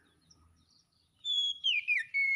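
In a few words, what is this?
magpie-robin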